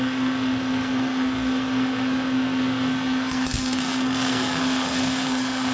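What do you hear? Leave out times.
Handheld electric power tool running at a steady high speed in two long runs, each starting with a quick spin-up, with the motor's hum under a hissing working noise that changes now and then.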